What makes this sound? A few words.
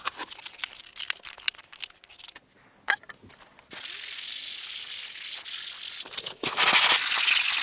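powder rubbing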